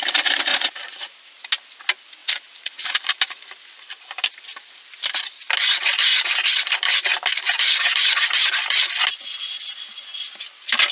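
Hand work on wood and metal bar clamps. Scattered clicks and knocks come first, then a steady rasping rub on wood for about three and a half seconds starting about five and a half seconds in, then quieter rubbing and a short scrape near the end.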